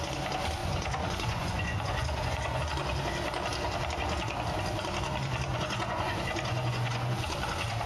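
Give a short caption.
The Mirage hotel's man-made volcano show erupting: a steady, loud, deep rumble with a hiss of gas flames over it.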